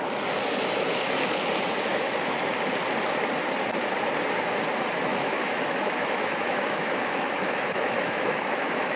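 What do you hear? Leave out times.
Shallow mountain stream rushing steadily over stones and gravel riffles.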